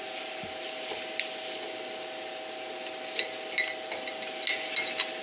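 Light metal clinks and small scrapes as an exhaust extension with a new gasket is worked onto the cylinder's exhaust studs. The sharpest clinks come in a cluster from about three to five seconds in. A steady faint hum runs underneath.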